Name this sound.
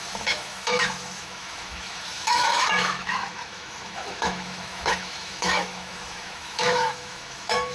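spatula stirring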